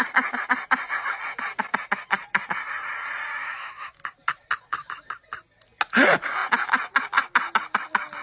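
Hearty laughter in two long bouts of quick repeated 'ha-ha' pulses, each starting with a loud outburst, with a short lull between them.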